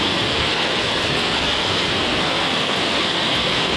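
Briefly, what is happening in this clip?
Steady rush of falling and flowing water from a small waterfall and river cascades.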